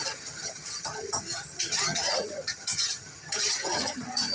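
Long metal spatula scraping and clinking against a large iron karahi as chunks of mutton and tomato are stirred and turned, over the sizzle of the meat frying. The strokes are irregular, the loudest about two seconds in and near the end.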